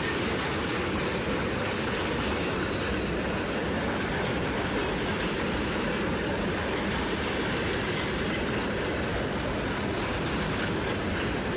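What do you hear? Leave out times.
Freight train of container flatcars and tank cars rolling past close by: a steady rumble of steel wheels on rail with a regular clickety-clack over the rail joints.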